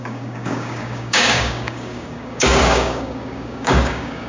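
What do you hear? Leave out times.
A restroom door being pushed shut: a knock.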